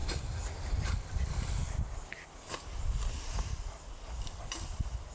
Sound of hoe cleaning weeds, São Sebastião da Grama - SP, Brasil - Sound of hoe cleaning weeds
Paisagem Sonora:
This soundscape archive is supported by Projeto Café Gato-Mourisco – an eco-activism project host by Associação Embaúba and sponsors by our coffee brand that’s goals offer free biodiversity audiovisual content.
Recorded with a Canon DlSR 5d mark II
We apreciare a lot your visit here. Have fun! Regards
Região Sudeste, Brasil, 17 February 2022, 14:30